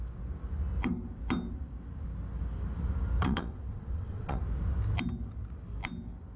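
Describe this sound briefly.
Hammer blows on the steel clutch adapter pressed onto the back of a 5.9 Cummins crankshaft.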